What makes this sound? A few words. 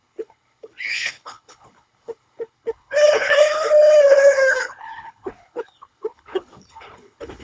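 chicken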